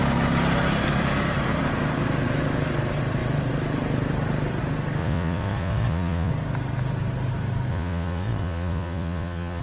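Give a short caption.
Engine of a passing motor vehicle.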